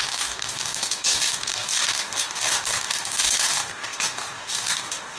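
Shiny foil wrapper of a Pokémon trading-card booster pack crinkling and crackling in irregular bursts as it is opened by hand, dying down after about four seconds.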